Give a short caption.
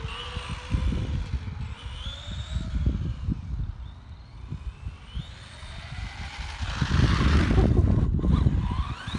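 Tamiya RC buggy's 11-turn Super Modified brushed electric motor whining, its pitch rising and falling as the throttle is worked, with tyre hiss on wet tarmac. The wheels are slipping inside the tyres, so it cannot get the power down.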